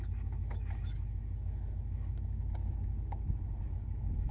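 A steady low rumble of wind on the microphone, with a few faint clicks as a truck's manual transmission gear shift lever is worked by hand. The lever moves so freely that it seems to slip between gears without engaging.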